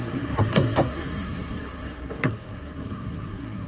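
Kitchen knife knocking on a wooden cutting board about three times, twice close together around a second in and once more near the middle, during fine chopping of red onions.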